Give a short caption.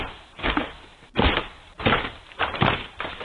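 Footsteps climbing a staircase.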